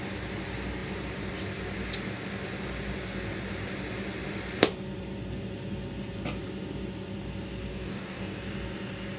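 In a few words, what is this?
gas torch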